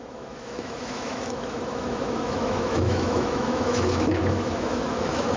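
Hand-cranked four-frame stainless-steel honey extractor spinning up, its steady whir growing louder as the basket turns faster, with a couple of light knocks partway through.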